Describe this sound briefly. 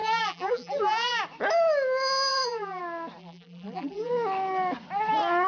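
A young baby crying in a steady run of short, rising-and-falling wails, one after another with brief breaths between them.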